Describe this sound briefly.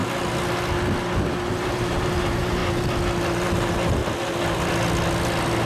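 Farm tractor engine running at a steady speed as it tows a wooden passenger wagon. It makes a steady hum with one held tone over a broad rush of road and wind noise.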